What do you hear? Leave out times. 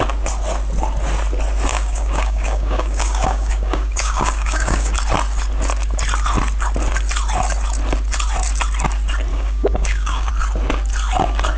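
Frozen blue-dyed ice cubes bitten and crunched close to a lapel microphone: a continuous run of sharp cracks and crunching chews. A steady low hum runs underneath.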